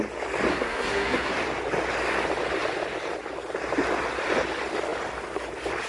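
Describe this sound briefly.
Bow wave of a large ship rushing and splashing as the hull pushes through the sea, a steady wash of water that swells and eases.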